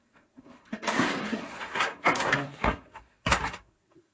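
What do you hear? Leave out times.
A microwave's sheet-metal panel being handled and worked on: two spells of harsh scraping and rattling.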